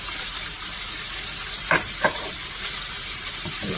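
Hamburger patties sizzling steadily in a frying pan on a gas burner, with two sharp knocks close together about one and a half seconds in.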